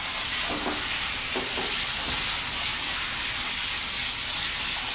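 Pistol-grip hose sprayer spraying water onto a soapy dog's coat to rinse out shampoo: a steady hiss that starts just after the beginning.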